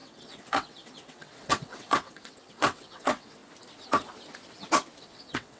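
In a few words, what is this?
chopping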